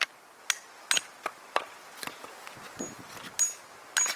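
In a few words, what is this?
hammer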